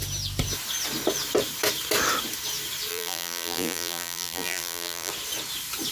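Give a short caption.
Domestic chickens clucking.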